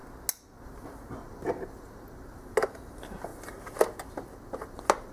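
Hard plastic clicks and handling noise as a phone holder is fitted onto a drone's radio transmitter, with about five sharp clicks roughly a second apart.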